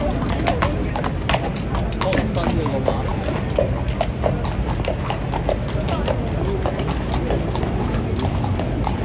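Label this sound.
horse hooves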